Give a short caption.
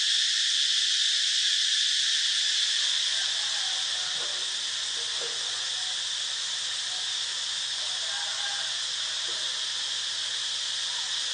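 Cicadas singing: a continuous shrill buzzing drone.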